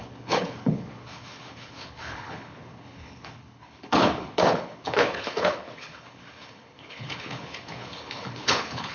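Drawers of a metal filing cabinet being pulled open and banged shut. There are two light knocks near the start, then four loud bangs in quick succession about four to six seconds in, and one more knock near the end.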